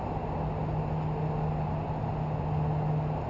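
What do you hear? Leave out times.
A steady low engine hum, as of a vehicle idling or passing slowly, over a constant haze of urban background noise.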